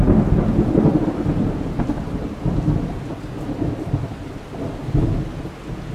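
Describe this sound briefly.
Thunder.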